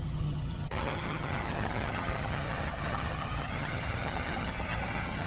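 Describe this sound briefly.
Diesel engine of heavy earthmoving machinery running steadily, its pitch shifting up and down a few times as the load and revs change.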